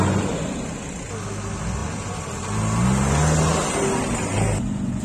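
Off-road 4x4 engine revving up about three seconds in, its pitch rising, over steady engine and outdoor noise. The background changes abruptly near the end.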